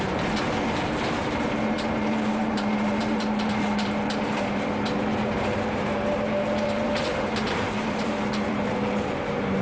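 Leyland Lynx single-deck bus's diesel engine running while under way, heard from on board: a steady drone whose pitch rises and falls slightly, over road noise, with scattered light clicks.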